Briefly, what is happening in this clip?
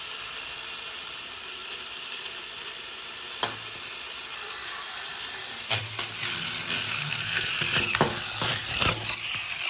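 Small battery-powered DC motor and plastic gearbox of a toy tumbling robot running steadily, a whirring with a ratcheting gear clatter. Scattered sharp knocks come as the robot's plastic arms and legs strike the floor while it flips over.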